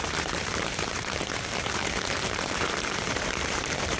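Steady rain falling, a dense patter of drops.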